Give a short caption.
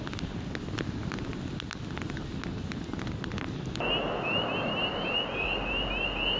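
A wood campfire crackling with sharp pops.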